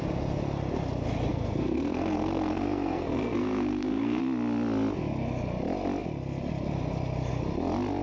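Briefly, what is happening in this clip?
Motocross dirt bike engine revving hard and backing off over and over as the bike is ridden around a muddy track, heard from on the bike. The engine note keeps rising and falling as the rider works the throttle and the gears.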